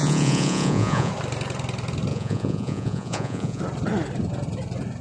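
A racing car's engine on the circuit, its note rising and holding, then dropping away and fading about a second in. After that, a mixed background of outdoor noise, with a single sharp click near the middle.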